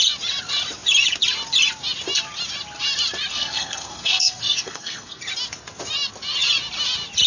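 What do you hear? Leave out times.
Zebra finches calling non-stop.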